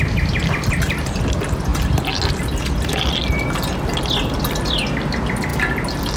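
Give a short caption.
Whey dripping and trickling into a pot as fresh cheese curds are pressed by hand in a plastic colander, with scattered small wet clicks.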